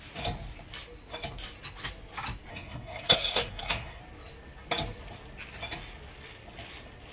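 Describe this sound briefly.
Steel compression-mold blocks and hand tools clinking and knocking against each other and the press bench as a rubber mold is handled and set under a hand-operated screw press.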